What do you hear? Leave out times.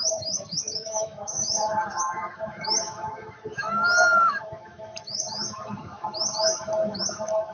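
Small birds chirping over and over, in short high downward-sweeping notes.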